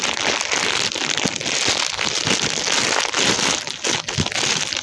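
Plastic bag crinkling and rustling without a break as slime is kneaded and squeezed inside it by hand.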